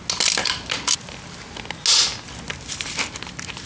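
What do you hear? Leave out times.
Hand ratchet clicking, with metal-on-metal knocks and clatter from the socket and extension, as the last bolts holding the two halves of a Subaru EJ25 engine block together are loosened and backed out. The clicks come in irregular bursts.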